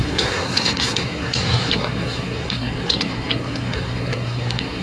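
A cat scrabbling and pawing in a fleece blanket: faint, scattered small clicks and soft rustles, with a sharper tick at the very end.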